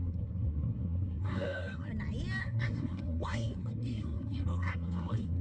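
Steady low road and engine rumble heard inside the cabin of a moving car, with a woman's voice over it from about one and a half seconds in.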